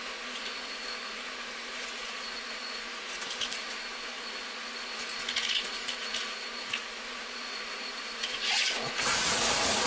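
A metal spoon clicking and scraping now and then against a ceramic baking dish and a ricotta tub while cheese is dolloped, over a low steady hum. Near the end, a louder scraping, rustling handling noise for about a second and a half.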